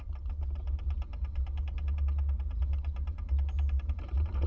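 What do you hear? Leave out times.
Small motorbike engine running at low speed, a steady fast pulsing with a deep rumble underneath.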